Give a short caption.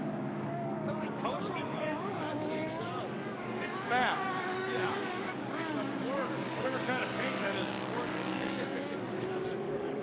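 Several racing UTV engines revving up and down as the pack races over dirt jumps.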